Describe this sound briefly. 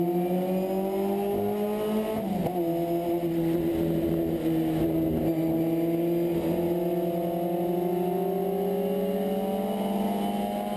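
Abarth 1000 TC's small four-cylinder race engine under hard load, heard from inside the cabin, climbing slowly in pitch as it pulls and dropping sharply at each gear change, several times.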